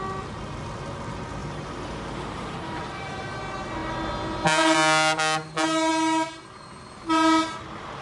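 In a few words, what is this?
air horn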